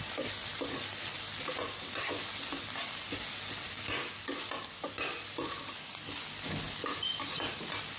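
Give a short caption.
Minced chicken, cabbage and carrot filling sizzling in a steel pan on high heat while a spatula stirs it, scraping and knocking against the pan many times at an irregular pace.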